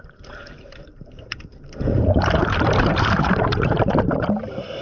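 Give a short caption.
Scuba diver breathing underwater through a regulator. Loud rushes of exhaled bubbles come several times.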